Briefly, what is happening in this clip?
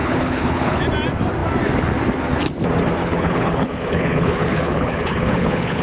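Steady running of an engine under indistinct voices of people working.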